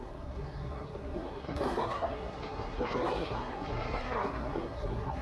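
Shallow lake water lapping and splashing at the bank, in irregular surges about once a second.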